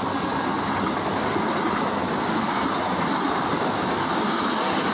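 Passenger coaches of a passing express train rushing by at close range: a loud, steady rush of wheels on rails and air.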